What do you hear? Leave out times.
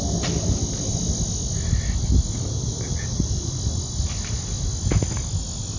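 Insects droning outdoors in a steady, high, continuous buzz, over a low rumble.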